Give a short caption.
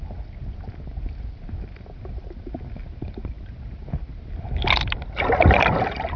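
Muffled water sloshing and gurgling against an underwater camera as a snorkeler swims, arms sweeping through the water in uneven strokes.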